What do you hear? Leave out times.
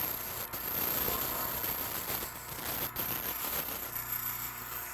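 Bench grinder running while a flat diamond dresser is rubbed across the face of its white grinding wheel: a steady rasping grind over the motor's hum, dressing the wheel to a slight crown.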